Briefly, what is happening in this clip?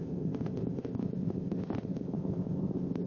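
Cessna 172 landing, heard inside the cabin: a steady low engine and airflow rumble with scattered clicks.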